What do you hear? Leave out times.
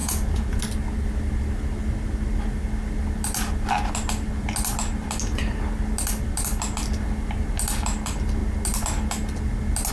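Computer keyboard and mouse clicks.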